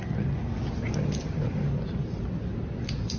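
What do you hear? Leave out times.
Steady low background hum of a shop interior, with a few faint light clicks.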